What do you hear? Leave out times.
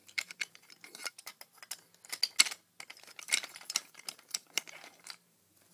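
Wooden toy railway pieces and cargo clattering and knocking against each other and the wooden track as they are handled and moved by hand: an irregular run of clicks and clacks in clusters, with a few sharper knocks.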